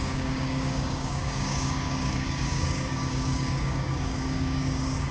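Steady hum of a honey bee colony buzzing over an open hive, a continuous drone with a few held low tones.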